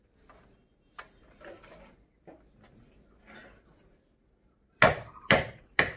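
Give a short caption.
A knife chopping through a large fish in a steel bowl.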